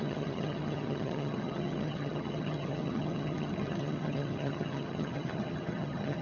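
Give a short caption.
Vevor MX400 mini lathe starting up and running steadily with its chuck spinning.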